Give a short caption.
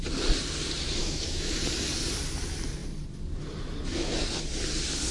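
Hairbrush bristles drawn slowly through long hair close to the microphone.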